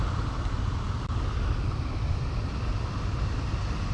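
Steady outdoor background noise, an even rushing hiss with no distinct events.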